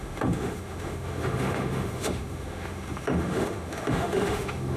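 Ratchet tie-down strap and its metal hooks being handled while a UTV is strapped onto a utility trailer: a few separate clicks and clanks, the loudest about three seconds in, over a faint steady low hum.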